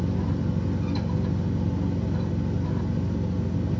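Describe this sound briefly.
Laboratory fume hood's exhaust fan running: a loud, steady, noisy rumble as it draws air out of the hood.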